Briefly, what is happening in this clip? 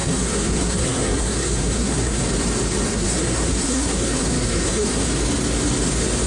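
Steady hum and hiss of a 2001 Walter Helitronic five-axis CNC tool and cutter grinder running with its axes powered while the rotary C axis swivels the workhead table.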